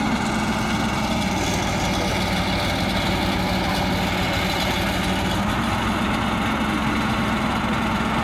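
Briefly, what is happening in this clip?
Engine of a small crane truck idling steadily with a constant low hum, running to power the truck-mounted boom crane.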